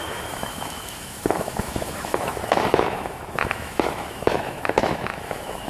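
Ground fountain firework hissing as it sprays sparks, with irregular sharp cracks and pops going off in it from about a second in.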